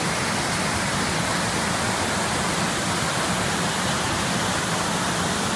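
Water pouring over a small weir and rushing down a rocky cascade, a loud, steady roar of white water.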